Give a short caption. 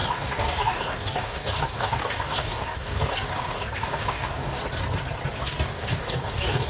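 Water splashing and trickling in the wash tub of a twin-tub portable washing machine during its rinse, with many small scattered drips and splashes.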